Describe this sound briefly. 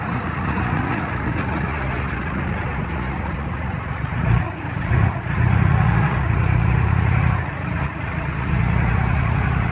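Diesel engine of a 115-horsepower farm tractor with a front loader, running steadily as it drives forward.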